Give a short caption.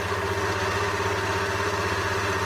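Electric stand mixer running at a steady speed, its motor humming evenly as it mixes a bread dough in a stainless-steel bowl.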